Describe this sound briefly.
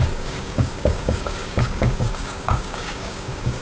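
Dry-erase marker writing quickly on a whiteboard, a steady run of short strokes and taps as one word is written over and over.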